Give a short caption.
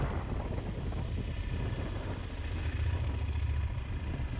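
Yamaha Super Ténéré 1200 parallel-twin engine running under way, heard through heavy wind rush on the microphone.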